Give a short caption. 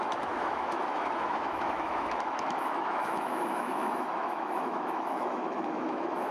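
Ride-on live-steam miniature train running along its track, heard from aboard the train: a steady rolling noise with no whistle.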